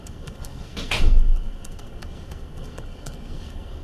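Typing on a computer keyboard: a run of quick key clicks as an email address is entered. One brief, louder thump comes about a second in.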